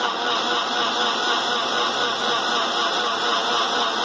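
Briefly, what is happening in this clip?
Electric mixer grinder with a steel jar running steadily at speed, blending a liquid sattu drink.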